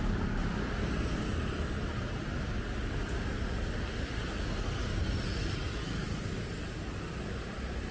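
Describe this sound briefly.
Busy street traffic: a steady low rumble of passing vehicle engines that slowly fades away.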